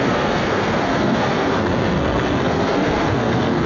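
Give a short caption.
Steady wind rush over the microphone of a camera riding on a Ducati Scrambler motorcycle at highway speed, mixed with the noise of the moving bike.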